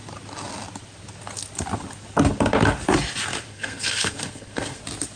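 Paper pages of a picture book rustling and crinkling as the book is handled and its pages turned: a cluster of short crinkles about two and a half seconds in, and a few softer ones around four seconds in.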